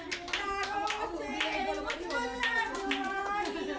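A group of women clapping their hands in a steady rhythm, about three claps a second, while their voices carry on a devotional bhajan (Hindu hymn).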